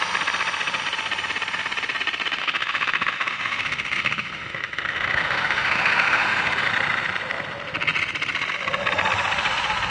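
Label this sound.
hiss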